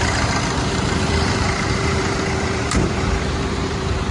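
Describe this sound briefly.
Maruti Suzuki Ciaz's 1.3-litre DDiS four-cylinder turbo-diesel idling steadily, heard with the bonnet open.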